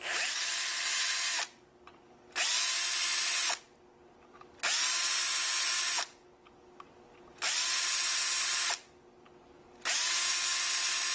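Handheld electric drill running in five short bursts, each spinning up with a rising whine to a steady pitch, as its bit chamfers the burred edges of the pin holes in a milled-open brass padlock body.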